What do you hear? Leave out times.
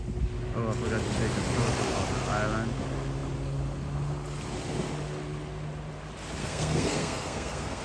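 Surf washing on a sandy beach, with wind buffeting the microphone.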